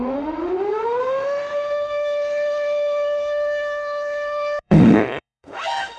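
A siren-like wailing tone that rises in pitch over about two seconds and then holds steady, cut off about four and a half seconds in by a short, very loud noisy blast, followed by a brief high-pitched tone.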